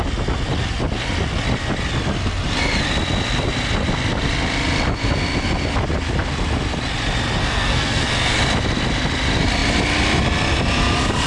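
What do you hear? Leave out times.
KTM 890 Adventure's parallel-twin engine running under loud, steady wind buffeting on the microphone while riding.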